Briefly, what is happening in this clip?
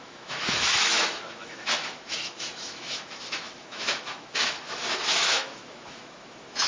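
Fillet knife cutting and scraping along the backbone and rib bones of a whole Atlantic salmon on a cutting board: short irregular scrapes with a few sharp knocks.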